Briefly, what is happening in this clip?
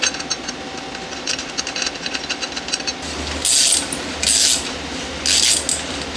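Hand ratchet wrench clicking faintly as a bolt is turned into a steel plate held in a bench vise, with light metal ticks.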